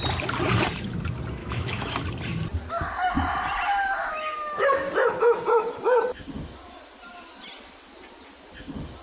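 Domestic fowl calling: a few softer pitched calls, then five loud short calls in quick succession about halfway through.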